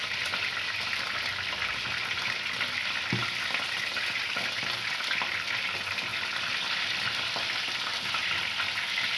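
Chicken feet, beef and fish frying together in hot fat in one pan: a steady, unbroken sizzle, with a few faint knocks.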